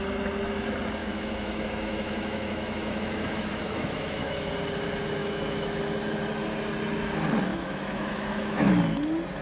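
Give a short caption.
Corded electric Stiga single-stage snow thrower running.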